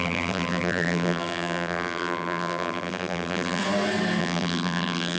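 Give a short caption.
Group A racing hatchback engine revving hard as the car passes, its pitch climbing and dropping repeatedly through the gear changes, with tyres squealing as it turns through a tyre chicane.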